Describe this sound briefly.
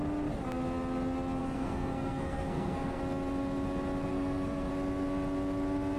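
Yamaha MT-09's three-cylinder engine with a full aftermarket exhaust and a remap, pulling at full throttle with its pitch climbing slowly.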